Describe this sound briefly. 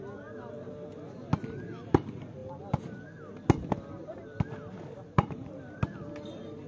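Volleyball being struck by players' hands during a rally: sharp smacks at irregular intervals, about a dozen in all.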